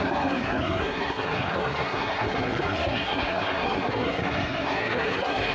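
Rushing road and wind noise from riding in an open-sided rickshaw, with wind buffeting the phone microphone.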